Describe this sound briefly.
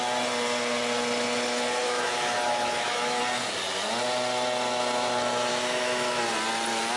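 Small two-stroke gasoline engine of a quarter-scale RC truck running hard, its pitch rising and falling again and again as the throttle is opened and closed.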